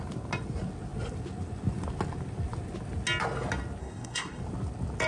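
Large metal spoon stirring turkey necks in a metal cooking pot, clinking and ringing against the pot several times, over a steady sizzle from the browning stew.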